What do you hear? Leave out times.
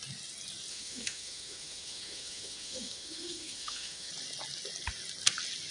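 Tamarind fish curry simmering in an aluminium pot: a faint, steady bubbling hiss with small plops and scattered clicks as fish pieces are slipped in with a spoon.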